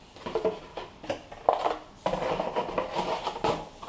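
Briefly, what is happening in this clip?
Cardboard packaging being handled: irregular scraping, rustling and light knocks as the shipping box, its insert and the product box are moved about and closed.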